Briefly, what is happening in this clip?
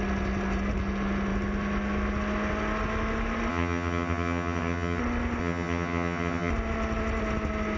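Motorcycle engine running steadily at road speed, its pitch drifting slowly up and down with the throttle, over a rush of wind.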